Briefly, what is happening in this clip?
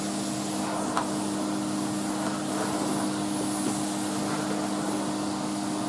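Numatic Henry HVR200A cylinder vacuum cleaner running on its low power setting, its floor tool pushed across carpet: a steady motor hum with two held tones under rushing air.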